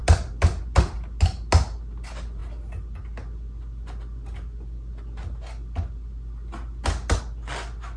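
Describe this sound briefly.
Light clicks and taps from a metal straightedge and foam incline risers being nudged into line by hand against a clamped wooden guide.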